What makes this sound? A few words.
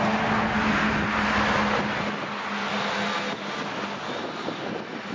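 forestry harvester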